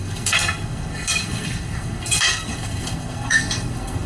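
Metal spoons and forks clinking and scraping against ceramic dinner plates while eating, with four sharp clinks.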